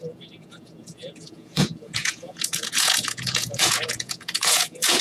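A 2019-20 Panini Contenders Draft trading-card pack wrapper being torn open and crinkled by gloved hands. There is a sharp crack about one and a half seconds in, then a run of crackling tears and crinkles.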